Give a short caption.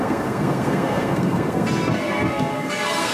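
Thunderstorm: thunder rumbling over falling rain.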